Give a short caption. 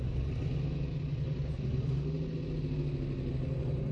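Engine of a first-generation Chevrolet Camaro running with a steady low note as the car rolls slowly past.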